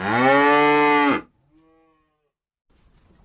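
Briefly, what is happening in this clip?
A cow mooing over and over.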